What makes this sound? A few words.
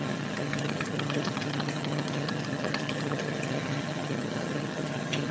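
room hum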